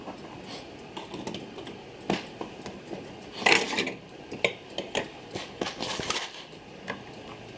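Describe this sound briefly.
Scattered light clicks and knocks of small items being handled on a clock repair workbench: a pen being set down and a bushing assortment box being picked up and moved.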